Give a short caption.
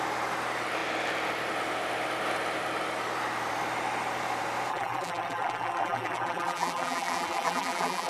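Cabin noise of a Cessna single-engine light aircraft in cruise: the piston engine and propeller drone steadily under a wash of rushing air.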